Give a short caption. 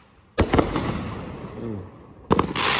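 Aerial fireworks going off.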